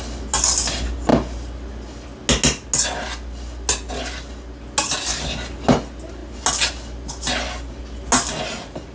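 Hands mixing crumbled cottage cheese curds in a metal mixing bowl, with irregular clinks and knocks against the bowl's metal side.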